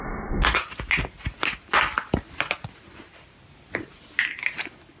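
A hand tapping and knocking against the recording phone, close to its microphone. About a dozen sharp clicks come in quick succession starting under half a second in, then a few more after a pause near the end.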